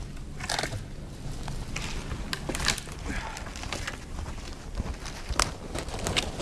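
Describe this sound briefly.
Footsteps crunching through snow and dry brush, with irregular snaps and crackles of twigs and branches.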